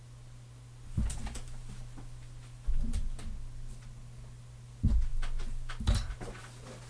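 A few dull knocks and clicks from working a computer mouse and keyboard, over a steady low hum.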